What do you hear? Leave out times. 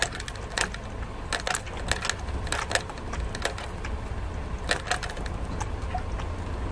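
Prairie dog drinking from a cage water bottle's metal sipper tube.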